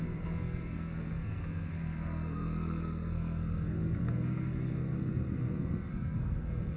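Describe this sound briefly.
Mondial 50 Revival 50cc moped engine running under way, its pitch rising several times as it accelerates through the gears or throttle.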